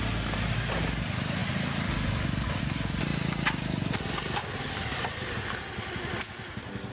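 Motorcycle engines running at low revs and idling, a fast even pulsing of the exhausts, easing off a little near the end.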